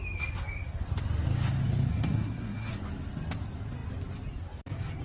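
A vehicle engine rumbling past, swelling about a second or two in, with a few sharp knocks of a cleaver chopping into a young green coconut's husk.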